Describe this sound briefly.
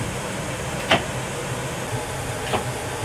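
Steady low hum inside an electric tram's driver cab.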